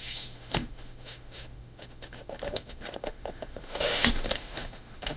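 Sliding paper trimmer cutting a sheet of patterned paper: a few light clicks and taps as the paper and cutter are set, then a short scraping rasp about four seconds in as the blade runs along the rail through the paper.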